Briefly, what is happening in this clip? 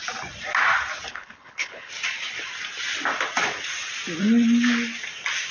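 Beef and fresh sausages sizzling on a grill over a wood fire, a steady hiss.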